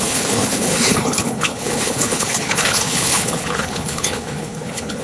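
Person chewing a mouthful of fried fish sandwich, with scattered light clicks.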